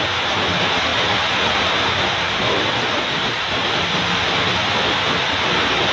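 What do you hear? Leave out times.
Steady, even rushing noise with no break.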